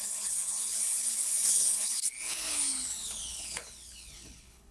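Small high-speed rotary tool with a cut-off wheel grinding into an old wrench's handle, its motor whining under load. It is switched off a little past two seconds in and the whine falls away as the wheel spins down.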